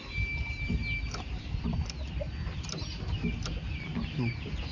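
Chickens clucking in short scattered notes, with small birds chirping high and thin over a low background rumble.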